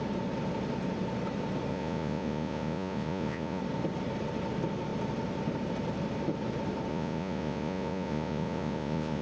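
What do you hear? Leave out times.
Semi truck's diesel engine idling steadily, heard from inside the cab, with a steady whine on top.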